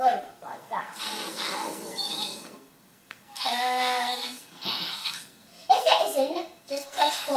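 A young girl's voice, talking and vocalising in snatches without clear words, with short pauses between.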